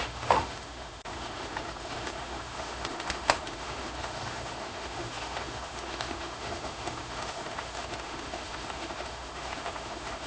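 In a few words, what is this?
simmering sauce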